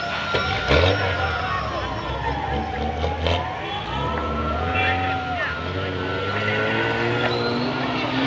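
Off-road competition vehicle's engine running and revving, loudest about half a second in. Over it, a camera drone hovering overhead gives a steady high whine that dips in pitch and comes back up, and spectators talk.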